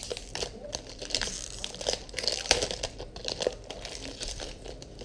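Foil Pokémon trading-card booster pack wrapper crinkling and tearing as it is ripped open by hand: a dense run of sharp crackles, loudest about two and a half seconds in.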